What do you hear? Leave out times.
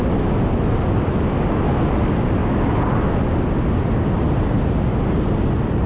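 City bus on the move: steady engine and tyre noise on the road.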